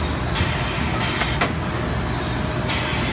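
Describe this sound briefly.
STEEN ST 828 chicken drumstick deboning machine running through its cycle.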